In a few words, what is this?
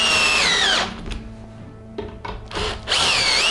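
cordless drill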